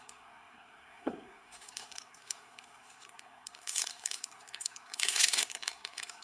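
A single knock about a second in, then the foil wrapper of a 2021 Bowman baseball card pack crinkling and tearing as it is opened by hand, in bursts of crackling.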